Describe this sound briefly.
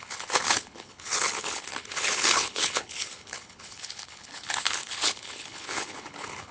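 Tissue paper crinkling and tearing as a wrapped bundle is unwrapped by hand.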